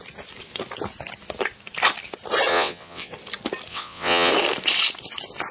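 Close-miked eating of a large boiled red shrimp: the shell crackles and clicks as it is pulled apart and bitten, with loud sucking at the shrimp about two and a half seconds in and again for about a second later on.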